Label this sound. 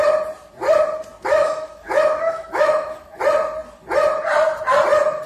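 dog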